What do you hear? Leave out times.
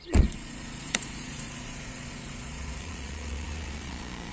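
Common nightingales singing.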